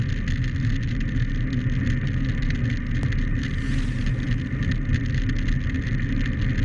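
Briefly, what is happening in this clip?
Wind rushing over a handlebar-mounted camera's microphone and tyres running on a wet road as a bicycle rides fast downhill.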